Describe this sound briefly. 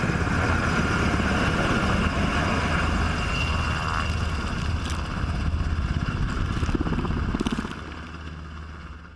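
UH-60 Black Hawk helicopter lifting off and departing: a steady rotor chop under a high turbine whine.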